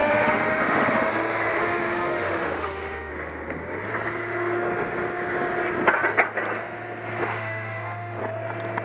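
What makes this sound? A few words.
motorcycle engine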